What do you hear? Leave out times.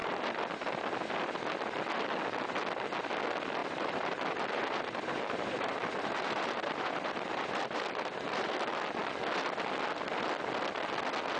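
Wind rushing over the microphone and the running noise of a moving regional train, heard from an open window.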